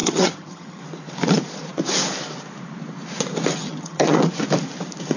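A folding knife cutting the packing tape on a cardboard box and the flaps being pulled open: several short scraping rips, the loudest about four seconds in.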